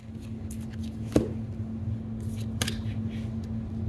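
Tarot cards being handled on a table: soft slides and rustles, with a sharp tap about one and a half seconds in and another near three seconds as cards are laid down. A faint steady hum underneath.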